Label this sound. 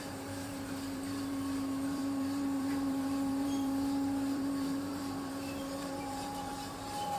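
motor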